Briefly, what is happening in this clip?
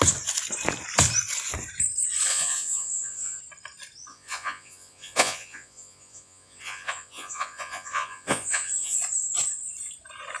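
Machete blade chopping into dry soil and roots around a shrub's root ball.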